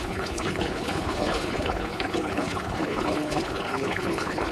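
Water running and trickling steadily, with small clicks throughout and a short knock right at the start.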